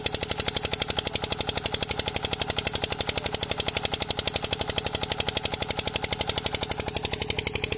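Diesel engine driving a tubewell water pump, running steadily with an even, rapid chug of firing strokes, several a second.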